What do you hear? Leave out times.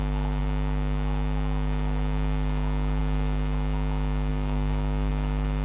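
Steady low electrical mains hum with a ladder of overtones, picked up on the recording line; otherwise quiet.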